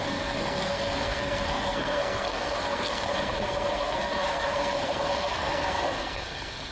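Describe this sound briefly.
Kawasaki X2 stand-up jet ski's two-stroke engine running under throttle, with the rush of water and spray against the hull.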